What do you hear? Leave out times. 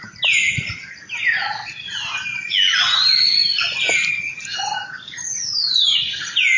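Outdoor bird chorus: many overlapping high chirps and quick downward-sweeping calls, with a few lower short notes mixed in.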